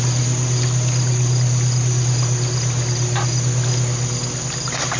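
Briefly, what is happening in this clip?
A steady low motor hum that slowly swells and fades, over a steady chirring of insects. A few short splashes of channel catfish feeding at the pond surface break through now and then.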